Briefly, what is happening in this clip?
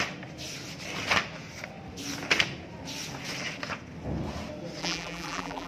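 Pages of a textbook being turned one after another: a series of short, irregular paper swishes and rustles.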